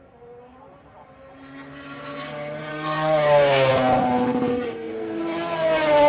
Unnamed Road, Derby, UK - british motorcycle grand prix 2007 ... motogp qualifying ...
british motorcycle grand prix 2007 ... motogp qualifying ... one point stereo mic to mini disk ...
England, United Kingdom